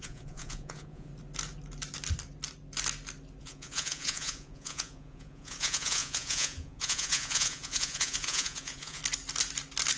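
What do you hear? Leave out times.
3x3 speedcube being turned fast: long runs of rapid plastic clacking as the layers snap round, over a steady low hum.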